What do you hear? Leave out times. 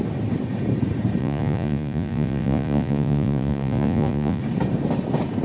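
Cheran Express passenger train running on the track: a steady rumble of wheels and carriages.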